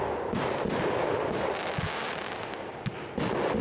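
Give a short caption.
Fireworks display: aerial shells and comets launching and bursting in rapid succession. There is a dense, unbroken clatter of reports.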